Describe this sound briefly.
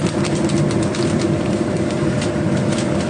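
Pot of sayur lodeh vegetable soup boiling hard: a dense, steady bubbling with many small pops over a low rumble.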